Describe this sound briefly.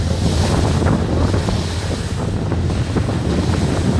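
Speedboat running on the river: a steady low engine hum under loud rushing water and wind buffeting the microphone.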